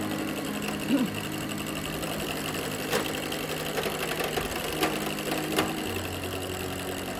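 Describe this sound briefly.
Electric stand mixer running steadily, its beaters whirring in a bowl of cake batter.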